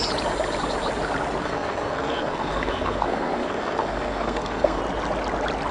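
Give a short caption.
Steady rush of running water, with short bird calls now and then.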